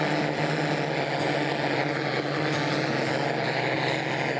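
Handheld gas torch burning steadily, its flame blasting into fuel pellets in a small stove's firebox to light them.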